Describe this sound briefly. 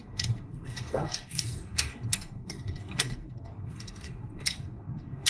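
A string of irregular, sharp small clicks and taps from hands working plastic ink dampers and their plastic damper holder on a UV printer's print-head carriage, over a low steady hum.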